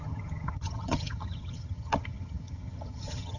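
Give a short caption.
Metal blade of a hand hoe chopping into hard, dry, clumpy soil while digging a pit.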